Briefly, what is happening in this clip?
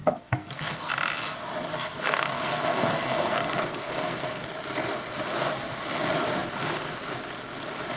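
Wooden hand-cranked drum carder being turned.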